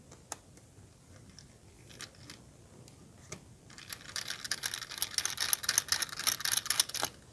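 Small Phillips screwdriver backing a tiny screw out of a laptop's metal chassis. A few faint clicks come first, then from about halfway in a quiet, rapid, gritty ticking and scratching of the bit turning in the screw for about three seconds.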